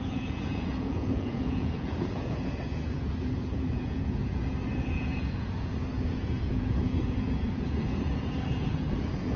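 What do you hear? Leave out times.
Double-stack intermodal well cars rolling past close by.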